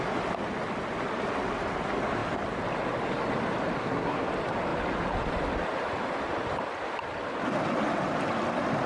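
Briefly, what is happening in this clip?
A fast, shallow stream rushing over rocks: a steady wash of water noise. A few short sharp knocks of a knife striking a wooden cutting board sound now and then over it.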